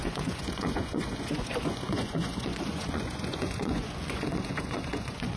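Tornado winds buffeting a phone microphone: a loud, steady rushing noise broken by frequent gusty thumps, cutting off suddenly near the end.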